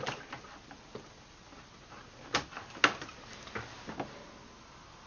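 A few sharp plastic clicks and knocks from USB cable plugs being handled and reconnected. The two loudest come about half a second apart, near the middle, with lighter ones before and after.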